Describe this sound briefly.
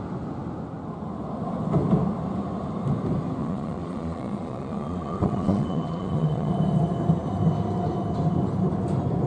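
Melbourne low-floor electric tram running along the street track and passing close by, its wheels clicking on the rails over a steady street hum.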